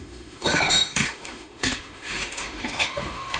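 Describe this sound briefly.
Steel pieces (tube, plate, angle iron) clinking and scraping against each other and the concrete floor as they are handled and set in place.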